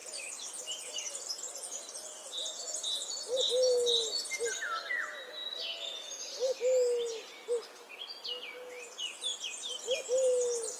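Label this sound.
birds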